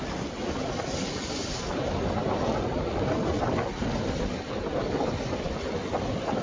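Wind buffeting the microphone over surf washing against jetty rocks: a loud, steady, low rumble, with a short hiss about a second in.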